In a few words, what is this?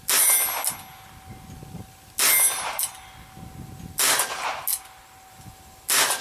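revolver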